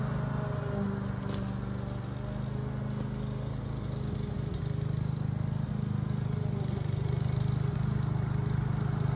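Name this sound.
lawn mower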